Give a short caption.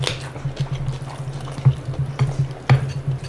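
Close-miked wet eating sounds: fingers squishing and mixing rice with curry, lip smacks and chewing, as a string of small wet clicks and smacks. A steady low hum runs underneath.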